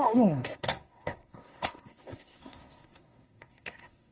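A plastic DVD case being handled and opened, with a series of sharp plastic clicks and knocks. It opens with a brief voice sound that slides steeply down in pitch.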